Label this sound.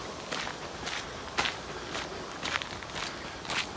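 footsteps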